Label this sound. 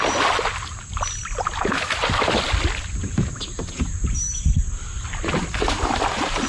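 fish splash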